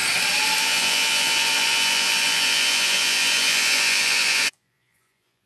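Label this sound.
food processor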